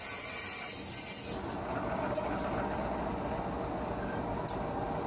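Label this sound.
diesel locomotive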